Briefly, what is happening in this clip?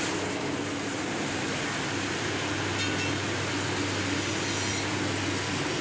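Dual-shaft metal swarf shredder running: a steady, even mechanical grinding noise with a low hum underneath.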